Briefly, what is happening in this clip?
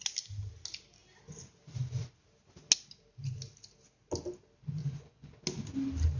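Scattered light clicks and rustles of banana-leaf scraps being gathered up by hand from a stone countertop, irregular and soft.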